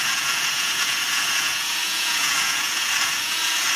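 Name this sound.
blender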